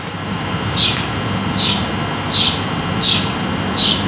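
A bird repeating a short, high, slightly falling call note about once every three-quarters of a second, over a faint low rumble.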